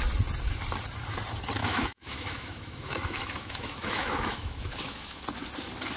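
Squash vines and broad leaves rustling, with crisp snaps, as tender squash shoots are picked by hand.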